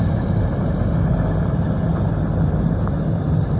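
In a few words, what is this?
semi truck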